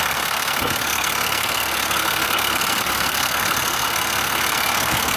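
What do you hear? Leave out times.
International DT466 7.6-litre inline-six turbo diesel of a 2000 International 4900 dump truck idling steadily.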